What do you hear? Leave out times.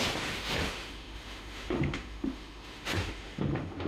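Thin plastic bag rustling and crinkling as it is pulled open, among scattered clicks and knocks of things being handled.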